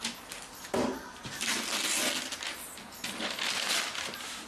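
Christmas wrapping paper being torn and crumpled by hand off a gift box: bursts of tearing and rustling, with a sharp snap about half a second in.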